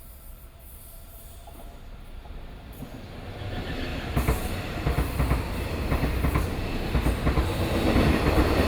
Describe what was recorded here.
Train traveling through, Sony PCM D50 + Soundman OKM II